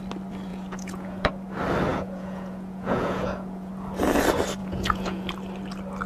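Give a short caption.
Close-miked biting and chewing of a battered fried shrimp, its coating crunching in a run of sharp crackles.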